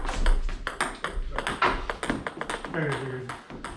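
Table tennis balls struck by paddles and bouncing on the table in quick succession: a rapid run of sharp clicks. A short voice sound comes about three seconds in.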